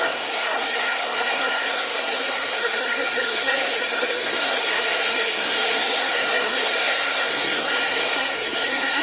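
A large crowd cheering loudly and without a break after a line of a victory speech, with faint steady tones running underneath.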